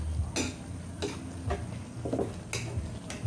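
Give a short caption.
A metal spatula stirring and scraping against a metal wok, with irregular sharp scrapes and clanks. Beneath them is the low sizzle of the wet noodle-and-vegetable mixture cooking.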